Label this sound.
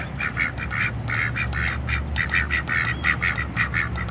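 duck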